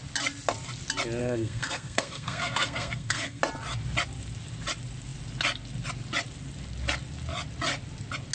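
Metal spatula scraping and tapping against a wok, many irregular strikes, while chopped onion and garlic fry in oil with a sizzle underneath.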